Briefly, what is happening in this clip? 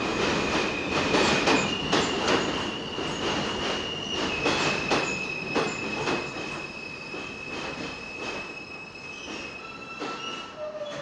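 R160A subway train arriving on an elevated track and braking to a stop: wheels clattering over rail joints, with a high steady whine that steps down and up in pitch as it slows, and wheel squeal. The noise builds quickly.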